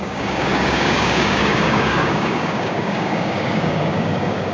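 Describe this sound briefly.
A van driving past.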